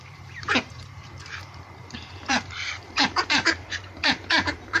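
A flock of ducks quacking as they feed: a few short quacks at first, then a quick run of them after about three seconds.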